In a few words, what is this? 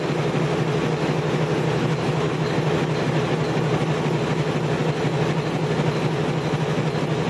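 machine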